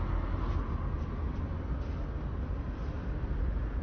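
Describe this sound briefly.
Steady low rumble of an idling vehicle engine.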